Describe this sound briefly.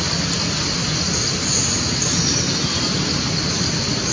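Steady outdoor ambience: a low rumble under a constant high insect drone.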